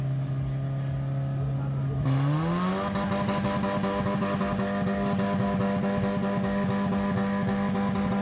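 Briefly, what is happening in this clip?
A wreck car's engine being thrashed to destruction. It runs steadily.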